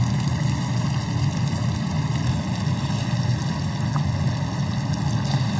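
Steady, quiet sizzle of cherry tomatoes, hot pepper and garlic frying in oil in a frying pan while canned tuna is tipped in and stirred, with a couple of faint clicks near the end.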